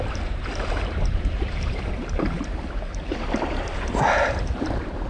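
Wind rumbling on the microphone over moving water, with one short rushing noise about four seconds in.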